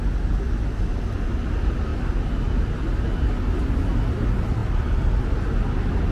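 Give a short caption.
City street ambience by a busy road.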